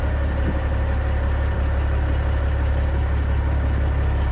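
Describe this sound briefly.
The Caterpillar C15 diesel engine of a 2006 Peterbilt 379 running steadily near idle as the truck backs slowly, heard close to its chrome exhaust stack.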